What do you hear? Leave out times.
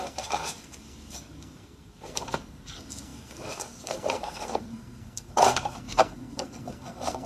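A Cairn terrier puppy nosing and scrabbling about on stone paving.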